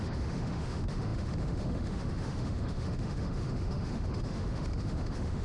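Steady wind rush and road rumble at highway speed, heard from a moving vehicle.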